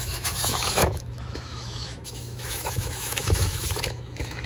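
Old paper magazines and pamphlets being shuffled and slid over one another in a cardboard box: dry rustling, loudest in the first second, with softer scrapes later. A steady low hum runs underneath.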